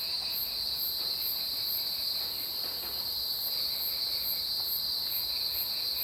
綠屋民宿, 埔里鎮桃米里 - Cicadas cry
In the morning, Birds singing, Cicadas cry, Frog calls, Rainy Day
Zoom H2n MS+XY
Nantou County, Taiwan, 27 August 2015, 06:12